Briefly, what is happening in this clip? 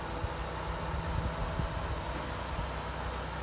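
A 1994 Suzuki Carry's 657 cc F6A three-cylinder engine idling steadily, picking up slightly at times.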